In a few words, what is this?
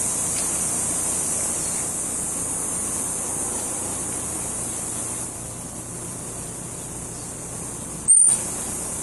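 insect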